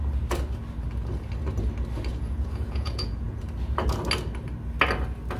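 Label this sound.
hammer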